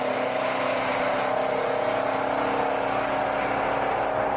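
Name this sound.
car engine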